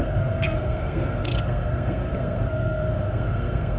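Industrial sewing machine clutch motor running with no belt on: a steady hum with a faint steady tone, and a short faint hiss about one and a half seconds in.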